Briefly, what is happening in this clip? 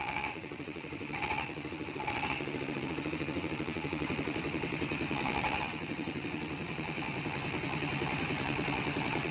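Yamamax S1125 single-cylinder diesel engine being hand-cranked.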